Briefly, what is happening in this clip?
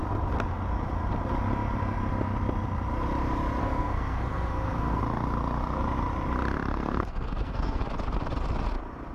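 Dirt bike engine running hard on a sandy trail, heard from a camera on the bike, with wind and the clatter of tyres on dirt and gravel mixed in. The engine note rises and falls with throttle and gear changes.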